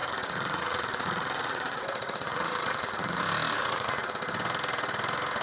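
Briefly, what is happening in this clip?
Mahindra Duro 125cc single-cylinder four-stroke scooter engine running with a horrible, rapid knocking from the cylinder head. The knock comes from the rocker arm, worn and grooved from running without oil, striking the cam as it turns.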